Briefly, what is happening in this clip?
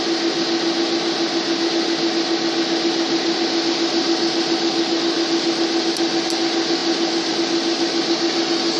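Audi A6 (4F) TDI diesel engine running at raised idle during a forced diesel particulate filter regeneration, a steady hum over an even rush of mechanical noise.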